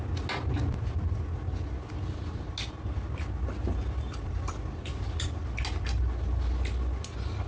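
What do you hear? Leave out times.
Close-miked eating: a person chewing a mouthful of rice and curry.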